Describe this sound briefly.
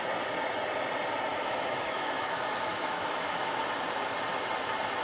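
Handheld propane-type gas torch burning with a steady hissing rush of flame as it heats a steel pick red-hot.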